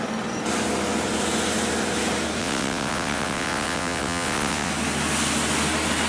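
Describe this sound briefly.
Ship's diesel engines running with a steady low drone and several held tones, which change abruptly a few times, under a broad hiss of water.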